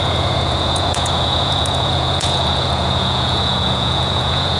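Steady high-pitched trill of an evening insect chorus, with two sharp clicks, about one second and two and a half seconds in, the second louder.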